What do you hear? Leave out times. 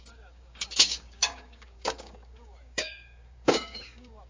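A series of about seven sharp metallic clinks and knocks.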